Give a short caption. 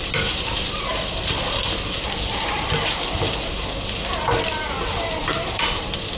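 Rice toasting in butter with asparagus and onion in a frying pan over high heat: a steady sizzle as a wooden spatula stirs and scrapes through it, with a few sharp clicks of the spatula against the pan.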